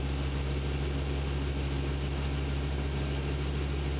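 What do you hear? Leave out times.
Motor glider's piston engine running steadily in flight, heard from inside the cockpit as a constant low drone mixed with rushing air noise.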